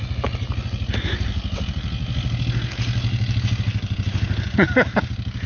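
ATV engine running at low speed as it approaches, a steady low putter that grows slightly louder. About four and a half seconds in, two brief loud sounds fall quickly in pitch.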